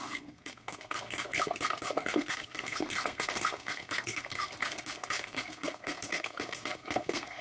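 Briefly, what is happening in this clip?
A hand utensil mashing and beating banana and egg in a stainless steel mixing bowl.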